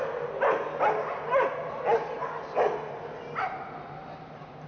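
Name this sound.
dog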